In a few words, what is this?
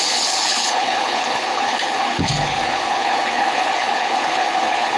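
spray can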